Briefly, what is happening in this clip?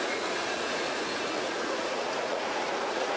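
G-scale model trains running on their track, a steady rolling noise of wheels on rails.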